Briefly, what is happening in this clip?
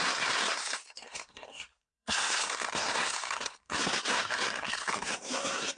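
Small plastic beads clattering and clinking as a metal melon-baller scoop is stirred and scooped through them in a plastic tray.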